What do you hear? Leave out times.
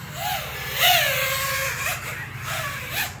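Riot250r FPV racing quadcopter's brushless motors whining as it flies around the gates, the pitch swooping up and down again and again with each burst of throttle.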